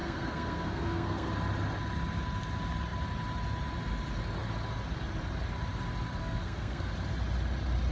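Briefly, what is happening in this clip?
Mitsubishi Minicab kei truck's small three-cylinder engine idling steadily, with a thin steady whine above the idle.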